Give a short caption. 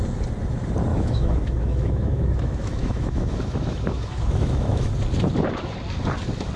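Fishing boat's engine running steadily under heavy wind buffeting on the microphone.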